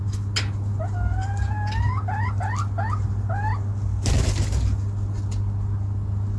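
Hen giving a string of short rising calls, a first longer upswept note followed by about five quick upward chirps. About four seconds in there is a single loud thump. A steady low hum runs underneath.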